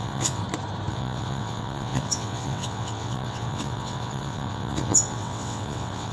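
Scattered small clicks and scrapes of a hand tool prying at the plastic loudspeaker module and housing of an opened smartphone, with a sharper click about five seconds in, over a steady low hum.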